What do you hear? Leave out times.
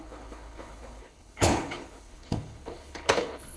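A handful of separate knocks and thunks.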